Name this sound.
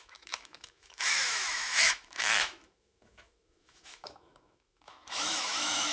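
cordless drill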